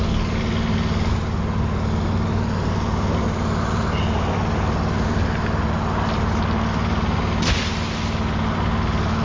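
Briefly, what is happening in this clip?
Chainsaw running at high revs, its pitch repeatedly sagging and recovering as it takes load while cutting.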